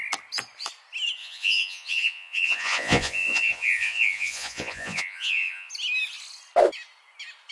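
Small birds chirping and twittering in quick trills, with a few short knocks, the loudest a sharp knock about six and a half seconds in.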